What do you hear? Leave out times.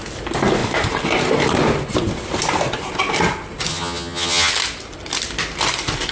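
Plastic anti-static bag crinkling and cardboard box flaps and inserts rustling as a motherboard is unpacked, with irregular crackles, taps and knocks.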